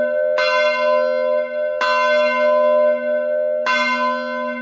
Saint-Jean-Pierre-Fixte, France - St-Jean-Pierre-Fixte (Eure-et-Loir)
St-Jean-Pierre-Fixte (Eure-et-Loir)
Volée automatisée